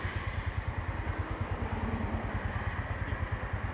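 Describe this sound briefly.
Roadside traffic: a steady low engine rumble.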